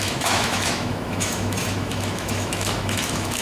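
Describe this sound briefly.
Small clear plastic bag of printer parts being handled and opened.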